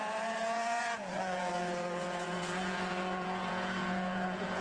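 Single-seater racing car engine at full throttle, rising in revs, with a sharp upshift about a second in, then holding high revs in the next gear.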